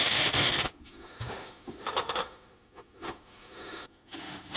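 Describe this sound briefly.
A drill fitted with a Forstner bit boring a hole through a plastic mounting board.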